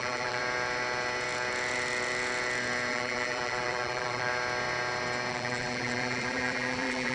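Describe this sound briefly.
Electric motor and propeller of a small radio-controlled model plane, heard from a camera on board in flight: a steady whine whose pitch holds nearly constant, with air rushing past.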